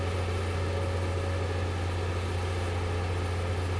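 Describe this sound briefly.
Large crane's engine running steadily under load as it hoists a water tower tank, a low, even drone with no change in pitch.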